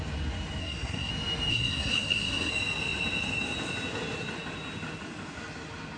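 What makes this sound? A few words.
freight train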